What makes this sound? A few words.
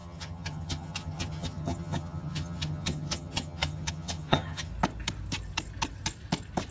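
mortar and pestle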